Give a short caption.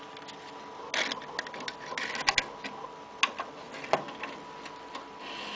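Sony DAT deck's tape transport working: a run of sharp mechanical clicks and clunks.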